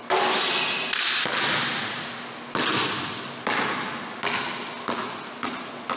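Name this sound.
basketball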